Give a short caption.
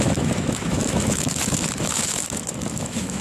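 Strong blizzard wind blowing hard across the microphone, gusting up and down.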